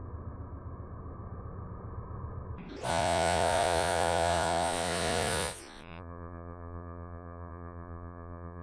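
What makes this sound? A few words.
leaf blower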